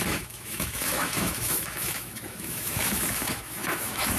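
Rustling and crinkling of nylon fabric as an inflated Therm-a-Rest NeoAir XLite air mattress is pushed into the foot box of a down quilt, with irregular handling sounds and a few sharper knocks, the loudest near the end.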